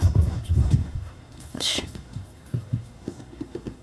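Dog sniffing: one loud sniff about two seconds in, then a run of short, quick sniffs near the end. Dull handling rumble from the moving phone in the first second.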